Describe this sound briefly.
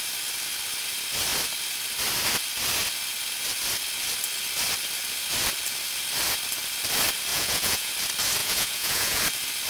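Wire brush wheel spinning in a drill press as small rusty motor parts are held against it to clean them: a steady scratching hiss that swells and eases unevenly as each part is pressed in and turned.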